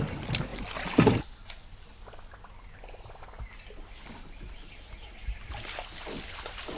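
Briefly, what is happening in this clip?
A kayak being handled and paddled on a small creek: knocks against the hull and water sloshing, in several short clips cut together.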